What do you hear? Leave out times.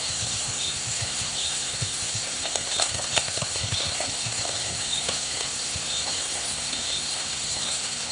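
Burning wood logs crackling, with frequent small, sharp pops over a steady hiss.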